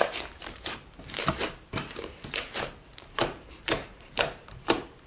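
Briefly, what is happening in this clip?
Clear glitter slime squished, folded and stretched by hand, making sticky crackling and popping sounds in spells with short quiet pauses.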